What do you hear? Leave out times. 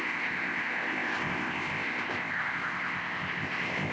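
Steady road traffic on a multi-lane city expressway heard from a moving bicycle.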